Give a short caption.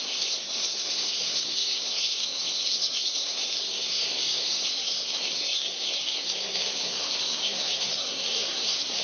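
Many caged songbirds, finches among them, chirping and singing all at once: a dense, unbroken chatter of short high calls over a low hall murmur.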